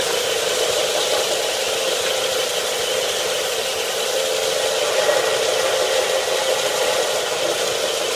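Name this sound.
belt sander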